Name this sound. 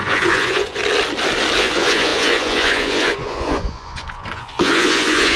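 scraping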